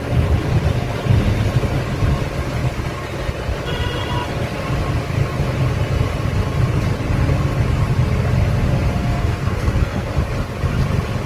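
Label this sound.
background rumble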